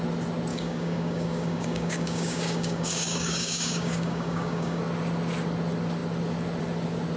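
A steady low electrical hum, with a short hiss about three seconds in.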